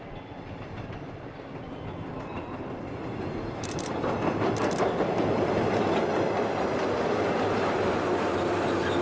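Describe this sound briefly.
JR 103-series electric commuter train approaching and running past close by, its rumble building up, wheels clattering over rail joints.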